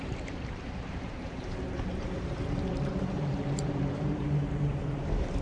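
An engine drones steadily over a low rumbling noise, its pitch dropping a little about one and a half seconds in.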